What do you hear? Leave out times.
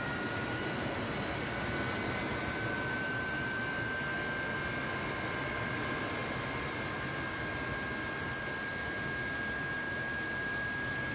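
Rolls-Royce/Snecma Olympus 593 turbojet (the Concorde engine) running on a ground test stand.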